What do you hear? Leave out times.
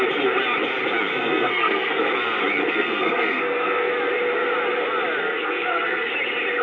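CB radio receiving on channel 28: garbled, overlapping voices through static, with no clear words.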